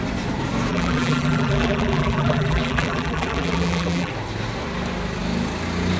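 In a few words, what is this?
vehicle engine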